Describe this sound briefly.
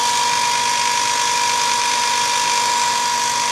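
Small airbrush air compressor running.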